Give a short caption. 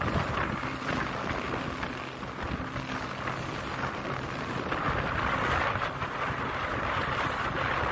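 Small motorboat's engine running steadily under way, a constant low drone, with wind buffeting the microphone in irregular gusts over it.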